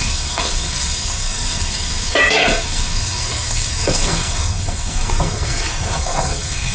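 Raw chicken pieces sizzling in a hot pan of onion-tomato masala, with a wooden spatula knocking and scraping against the pan as it stirs. The loudest clatter comes about two and a half seconds in.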